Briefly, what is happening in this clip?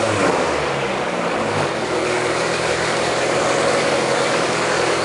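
Chevrolet Corsa 2.0 8-valve engine running just after a start, its revs rising and falling several times. The exhaust blows loudly at a loose manifold whose two lower studs were left untightened, so it sounds as if it were running open.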